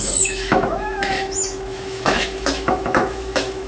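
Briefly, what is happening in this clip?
Metal spatula stirring and scraping fried rice around a steel wok: a run of quick irregular scrapes and clicks over a light sizzle, with a steady hum underneath.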